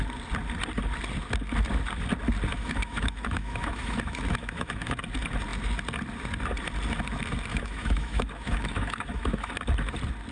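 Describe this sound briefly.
Wind buffeting an action camera's microphone in a steady heavy rumble, mixed with the continuous rush of water spray as a kiteboard rides fast across the water, its loudness jumping unevenly.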